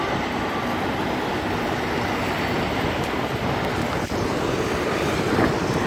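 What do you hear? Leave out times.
Construction machinery engines running steadily: the orange telehandler forklift lifting a pipe and the pile-driver rig idling. It is a continuous, even drone with no hammer strikes.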